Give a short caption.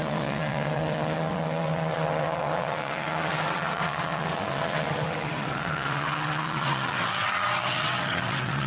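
Nissan S15 Silvia's four-cylinder engine driven hard, revving up and dropping back again and again through the gears.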